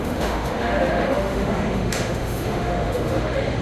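Indistinct chatter of people nearby, with a few footsteps on a hard path.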